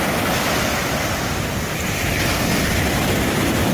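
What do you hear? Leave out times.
Ocean surf breaking and washing up the beach.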